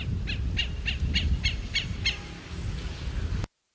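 Southern lapwing (quero-quero) giving a run of about nine short, sharp, repeated calls, roughly four a second, over a steady low rumble; the sound cuts off abruptly near the end.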